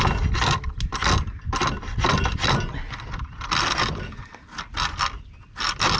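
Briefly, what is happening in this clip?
Homemade drawknife.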